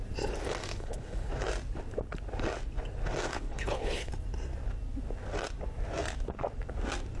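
Close-miked crunching and chewing of frozen shaved ice topped with passion fruit pulp and matcha milk powder: a string of sharp crunchy bites, about one or two a second.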